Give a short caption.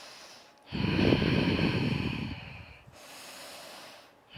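A woman breathing slowly and audibly through the throat, in the ujjayi manner of a yoga practice, while holding a pose.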